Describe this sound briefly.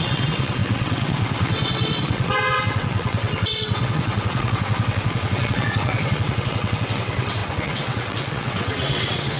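Motorcycle engine running at low speed with a steady pulsing exhaust beat, amid traffic with several short vehicle horn toots.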